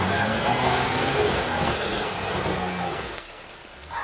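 Jeep Wrangler JK's V6 engine revving under load as it climbs a steep dirt hill, with small rises and falls in pitch. It fades out near the end as the Jeep goes over the crest.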